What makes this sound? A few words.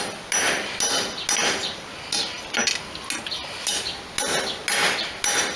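hammer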